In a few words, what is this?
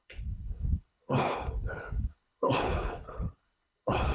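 breathing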